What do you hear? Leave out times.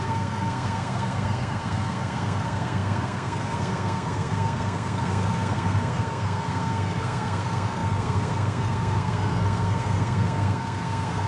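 BNSF freight diesel locomotives running under power alongside: a steady low engine drone with a constant whine above it. Road and wind noise from the pacing vehicle is mixed in.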